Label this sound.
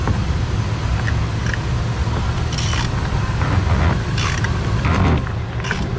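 socket wrench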